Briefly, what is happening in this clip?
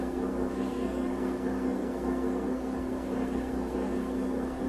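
Hamilton Beach microwave oven running with a steady electrical hum.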